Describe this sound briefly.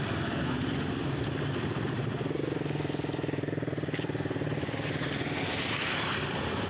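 Road traffic: motorcycle and other vehicle engines running and passing.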